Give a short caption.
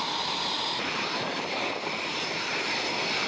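Military jet engines running on the flight line.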